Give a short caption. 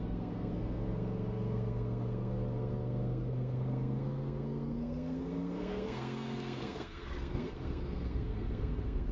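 Turbocharged LS V8 in an S-10 pickup heard from inside the cab, running steadily at cruise.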